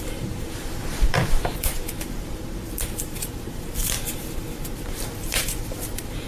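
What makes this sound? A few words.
clicks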